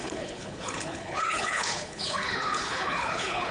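Young children's voices chattering and calling out, with no words clear enough to transcribe.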